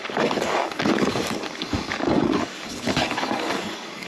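Hands rummaging through a cardboard box of books and boxed goods: irregular knocks and clunks as items are moved and lifted, with rustling of cardboard and packaging. The loudest knocks come about a second in and a little after two seconds in.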